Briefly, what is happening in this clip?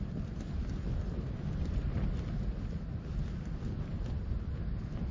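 Low steady wind rumble on the microphone inside an ice-fishing tent, with a few faint clicks.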